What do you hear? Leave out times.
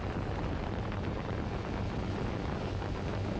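Camera drone's electric motors and propellers humming steadily, mixed with wind noise on its microphone.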